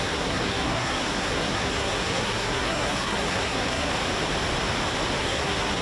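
Floodwater rushing through river rapids: a steady, even roar with no breaks.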